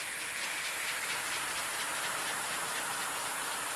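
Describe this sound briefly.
Steady rushing hiss of wind and small three-bladed wind turbines spinning fast.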